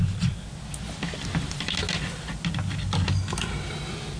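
Scattered light plastic clicks and taps from a clamp meter being set down on a plastic battery case and test-lead probes being pushed into the battery's terminal slots.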